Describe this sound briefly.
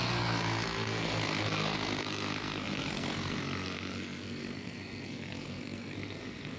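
A pack of racing go-karts' small engines buzzing as they lap a dirt oval.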